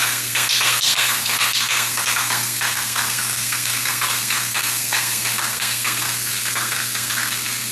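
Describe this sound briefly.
Aerosol spray-paint can hissing as paint is sprayed onto a wall.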